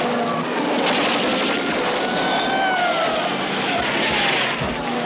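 Film sound of 1930s cars racing and skidding on a dirt road: engines running hard under a dense wash of tyre and gravel noise, with whines that rise and fall in pitch.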